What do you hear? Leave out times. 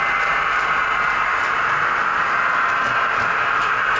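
Model railway diesel locomotive hauling coaches along the track: a steady whirring hiss from the motor and wheels, with faint ticks as the wheels cross rail joints.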